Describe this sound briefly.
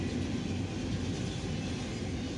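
Empty intermodal flatcars of a Union Pacific freight train rolling past: a steady rumble and clatter of steel wheels on the rails.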